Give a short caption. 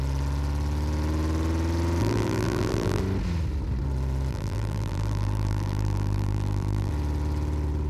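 Ford GT40's straight-piped V8 exhaust, loud: a few quick throttle blips, a steadier stretch.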